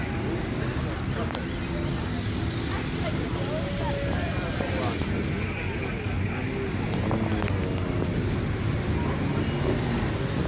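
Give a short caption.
Motorcycle engines and crowd chatter in a busy street.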